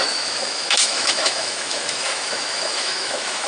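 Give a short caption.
A steady, high-pitched insect drone, with irregular sharp knocks on top, some single and some in quick clusters; the knocks are the loudest sounds.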